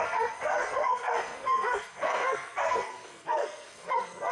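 Hunting dogs barking over and over, about two or three barks a second with short breaks, as they hold a wild boar at bay.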